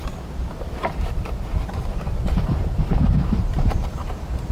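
Boxes and packaging being handled: scattered light knocks and taps, with a low rumble of things being moved about halfway through.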